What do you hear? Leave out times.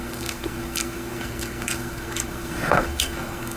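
A person slurping spicy bibim-myeon noodles from a pot.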